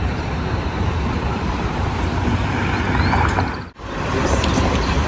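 City street ambience: steady traffic noise with a low rumble. It drops out briefly about three and a half seconds in, then resumes.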